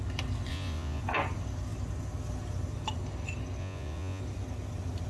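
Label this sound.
ladle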